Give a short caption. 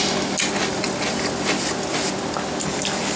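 A person chewing a spoonful of Birthday Cake Pebbles, a crisp rice cereal, in milk: soft, scattered crunching.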